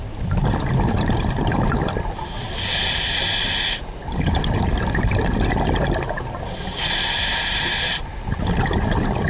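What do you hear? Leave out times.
Scuba diver breathing through a regulator underwater.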